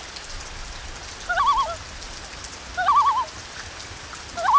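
Three short warbling calls, each about half a second long and about a second and a half apart, over a steady hiss.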